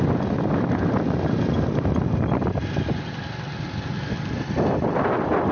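A vehicle driving along a road, its running noise mixed with wind buffeting the microphone; it eases for a couple of seconds about halfway through, then comes back up.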